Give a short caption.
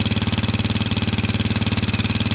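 Small riding-mower engine idling loudly and steadily.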